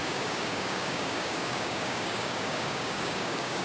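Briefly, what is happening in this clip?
Waterfall: white water pouring over rock and into a pool, a steady, unbroken rush.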